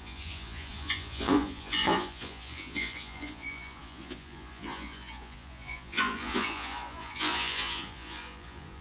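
Spoon and dishes clinking. Two sharp knocks come about one and a half seconds in as a spoon and plate are set down, then a spoon clinks and scrapes in a ceramic coffee mug, stirring, a few seconds later.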